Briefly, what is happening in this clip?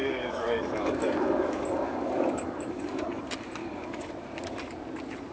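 A fabric trailer cover rustling and dragging as it is pulled across the roof of a small travel trailer.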